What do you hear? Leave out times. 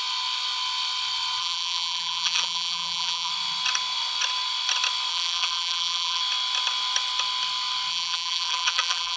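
A working laptop.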